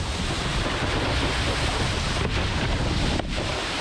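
Wind buffeting an action camera's microphone over the rushing hiss of water spray from a wakeboard skimming across the lake behind a cable tow.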